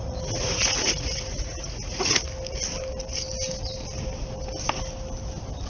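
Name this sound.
woodland ambience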